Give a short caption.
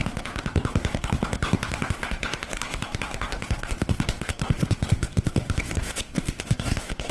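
Close-miked corrugated cardboard worked with fingernails.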